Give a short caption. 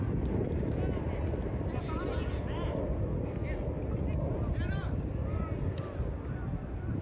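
Indistinct shouts and calls from players and spectators across a soccer field, a few short calls coming in bursts, over a steady low rumble.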